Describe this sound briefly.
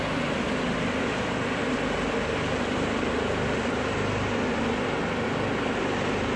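Rescue helicopter running on the ground.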